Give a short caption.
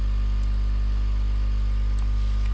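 Steady low electrical hum.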